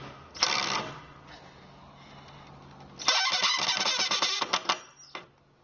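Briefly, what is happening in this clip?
Cordless drill driving 3-inch screws at an angle (toe-screwing) through a 2x4 roof truss into a beam: a string of short trigger bursts.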